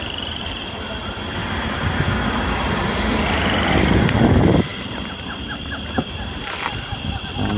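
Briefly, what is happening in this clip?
Wind buffeting the microphone outdoors.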